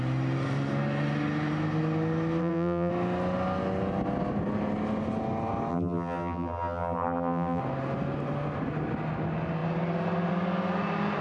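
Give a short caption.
Mitsubishi Lancer's four-cylinder engine lapping a race circuit.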